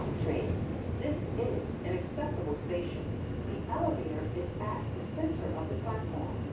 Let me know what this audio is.
Soundscapes > Urban
on the train to school
announcement, station, train